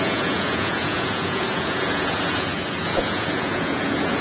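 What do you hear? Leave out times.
High-pressure washer jet spraying steadily against a truck trailer's rear door panels: a loud, continuous rushing hiss of water.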